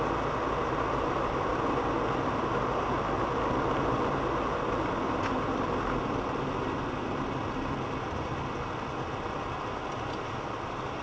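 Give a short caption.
Car cabin road and engine noise picked up by a dashcam, a steady loud rush while driving.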